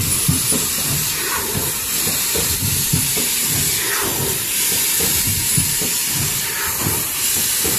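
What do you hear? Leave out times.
Automatic folding-mask production line running.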